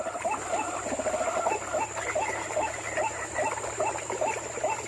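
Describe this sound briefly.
White-breasted waterhen call as played from an MP3 lure caller.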